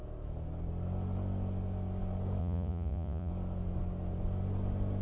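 Honda Click 125 scooter's single-cylinder engine running steadily under load as it climbs a steep grade carrying two riders and luggage. Its pitch rises slightly about a second in and then holds.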